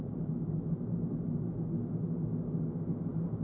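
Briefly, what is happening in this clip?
Steady low hum of a moving car heard from inside the cabin while driving along a road.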